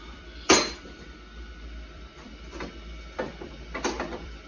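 Metal-on-metal work at a bench vise while old wheel studs are driven out of a wheel hub with a hammer. There is one sharp, loud clank about a second in, then several lighter knocks.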